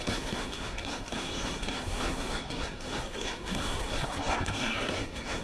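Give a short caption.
Soft footsteps on carpet and the rustle of a handheld camera as a person walks slowly across the room.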